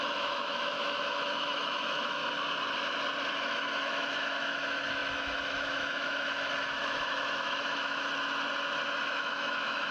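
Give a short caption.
Radio-controlled model Liebherr R 970 SME excavator's hydraulic drive running steadily, a continuous mechanical hum made of several fixed tones.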